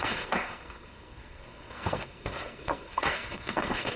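Paper sheets of an invoice and envelope being handled and leafed through: several short, sharp rustles and flaps, with a cluster of them near the end.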